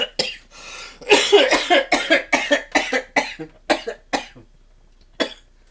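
A man in a fit of coughing and laughing: a few coughs, then a quick string of short laughing, coughing bursts about three a second that trail off, with one last cough near the end.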